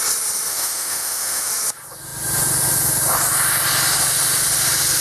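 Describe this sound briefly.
Handheld plasma cutter cutting steel plate: a steady hiss of the arc and compressed air.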